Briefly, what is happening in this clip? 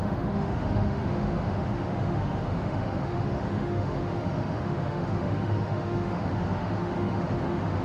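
An MTR M-Train metro train standing at the platform with its doors open, its onboard equipment running as a steady low hum.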